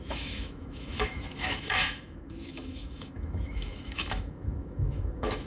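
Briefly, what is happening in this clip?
Clear plastic coin sleeves holding copper rounds being handled and swapped: plastic rustling and rubbing, broken by several sharp clicks and knocks.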